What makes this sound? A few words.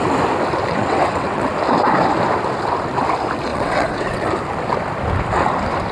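sea waves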